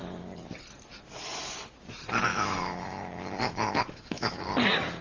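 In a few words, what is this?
dog and cat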